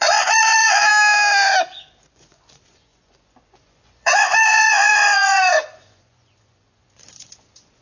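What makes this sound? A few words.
rooster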